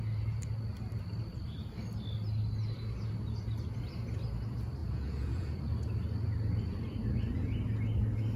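Outdoor background sound: a steady low hum with faint, scattered bird chirps.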